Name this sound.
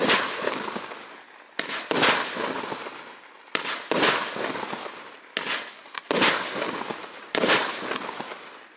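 firework cake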